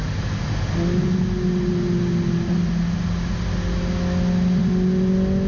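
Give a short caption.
Ferrari 458 Italia's V8 engine heard from inside the cabin at highway cruise, over tyre and road rumble.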